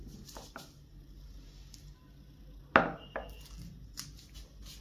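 Glass mug knocked against a hard countertop: a sharp clink about three seconds in, then a lighter clink with a brief ring, after a few soft knocks near the start.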